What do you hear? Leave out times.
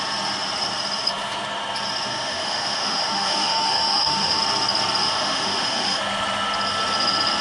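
JZ-11.1 automatic double-sided lock shell drilling machine running: its two electric spindle motors hum steadily while the drills cut into the metal lock shell from both sides.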